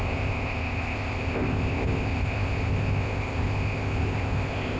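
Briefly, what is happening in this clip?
Running noise inside a Toei 5500 series subway car with a Mitsubishi full-SiC VVVF inverter, the train slowing on its approach to the terminus: a dense low rumble that gradually fades.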